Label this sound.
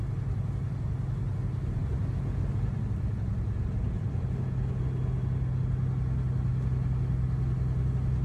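truck engine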